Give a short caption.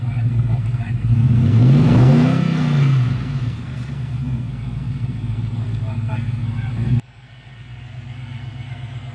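Nissan Y62 Patrol's V8 engine under heavy load as it tows a bogged caravan through mud, revving up and falling back again and again.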